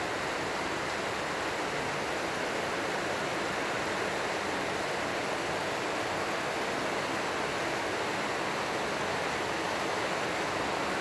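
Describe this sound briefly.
A steady, even rushing noise, like a hiss or a fan, with no change in level or pitch.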